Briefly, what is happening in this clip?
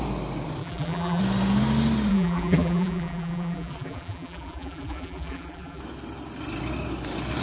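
Four-wheel-drive pickup truck's engine revving in mud. A couple of short revs come first.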